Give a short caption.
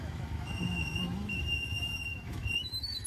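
Village street ambience.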